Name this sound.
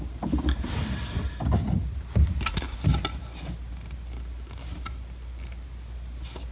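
plastic case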